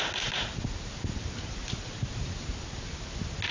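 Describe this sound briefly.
Couch upholstery being pulled and torn off its wooden frame.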